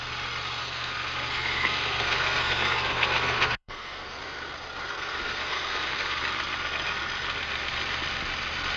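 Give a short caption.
Lima 1:45 toy train approaching on sectional track: its electric motor whirring and wheels rattling on the rails, growing steadily louder.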